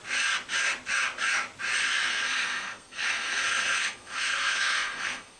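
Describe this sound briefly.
The smooth side of an India oil stone is rubbed back and forth over the cast-iron side slideway of an Atlas 7B shaper.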